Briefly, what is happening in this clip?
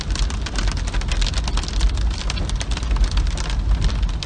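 Heavy rain hitting a moving car's windshield and roof, a dense patter of fine ticks over the low rumble of the car driving on a wet road.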